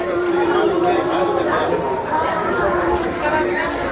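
Chatter of several visitors talking at once, overlapping voices in a crowd.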